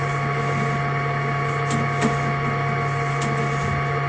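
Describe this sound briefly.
Steady mechanical hum with a constant whine from sewer-inspection camera equipment as the camera is drawn back through the pipe.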